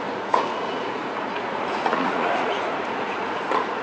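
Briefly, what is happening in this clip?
Tennis ball bounces and racket strikes over a steady murmur of voices.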